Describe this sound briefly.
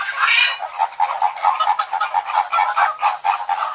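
A flock of Chilean flamingos calling.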